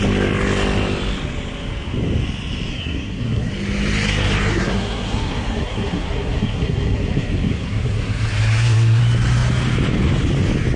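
Motor vehicles passing three times, each engine swelling and fading, over a steady low rumble of wind on the microphone.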